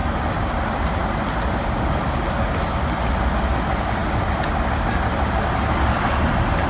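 ScotRail Class 156 Sprinter diesel multiple unit standing at the platform with its diesel engines idling: a steady low rumble with an even hum.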